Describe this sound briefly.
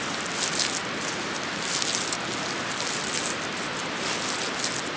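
Bare hand scraping and scooping loose soil, a few short scratchy strokes, over a steady rushing background noise.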